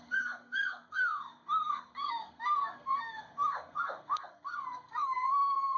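A four-week-old puppy whining: a run of short cries, each falling in pitch, about two a second, ending in one long drawn-out whine.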